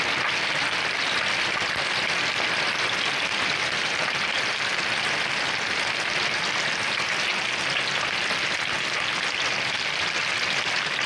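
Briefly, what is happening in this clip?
Whole moonfish shallow-frying in oil in a wok: a steady sizzle dotted with many small crackling pops.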